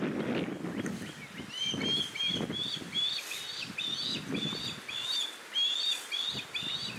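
Osprey fledgling begging: a fast run of short, high, down-slurred chirps, several a second, starting about two seconds in and running on almost to the end. Low rumbling noise lies underneath and is strongest at the start.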